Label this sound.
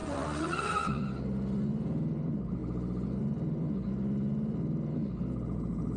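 race car engine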